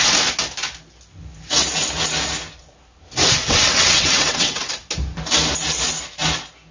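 Handfuls of washed dried pinto beans scooped from a wire-mesh strainer and dropped into a stainless steel pot, rattling and clattering in about four bursts with short pauses between them.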